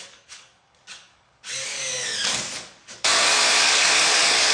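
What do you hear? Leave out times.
Power drill boring holes for electrical wiring runs.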